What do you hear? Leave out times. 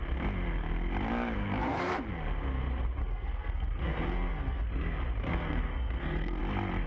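Dirt bike engine revving up and down as the throttle opens and closes, over a heavy low rumble of wind on the microphone.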